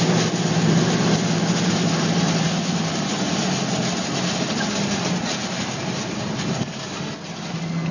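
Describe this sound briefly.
Mandako Twister vertical tillage disk being pulled through corn stalk residue.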